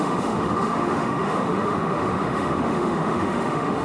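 Light rail train rolling past on street tracks: a steady, even running noise of the cars on the rails.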